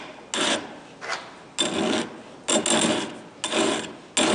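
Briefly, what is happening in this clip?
Hand file rasping on the steel tip of a broken screwdriver held in a vise, reshaping the tip.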